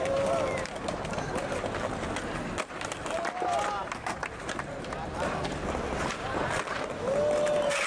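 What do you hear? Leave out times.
Skateboards rolling on stone paving, with repeated sharp clacks of boards popping and landing during flatground tricks. Voices and shouts from the crowd mix in.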